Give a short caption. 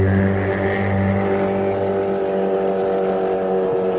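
Benchtop table saw running, a steady motor hum made of several tones at once.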